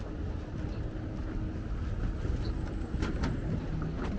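Steady low rumble of city traffic. Two sharp clicks come about three and four seconds in.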